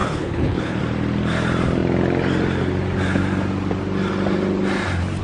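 A motor vehicle engine running with a steady, even hum, coming in about half a second in and thinning out about five seconds in. Under it are footsteps on a stone path.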